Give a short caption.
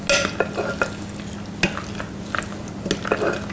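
A spatula stirring and folding pasta salad in a glass mixing bowl, with irregular knocks of the spatula against the glass, some ringing briefly.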